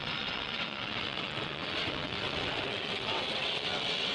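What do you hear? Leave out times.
Boeing 747-400 airliner's four jet engines as it makes a low display pass and climbs away in a banking turn: a steady loud rush with high whines that slowly fall in pitch.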